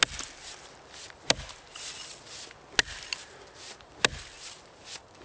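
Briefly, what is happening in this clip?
Axe chopping into the base of a small birch trunk.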